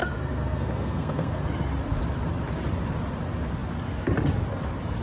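Steady whooshing of an electric fan, with a single light knock about four seconds in.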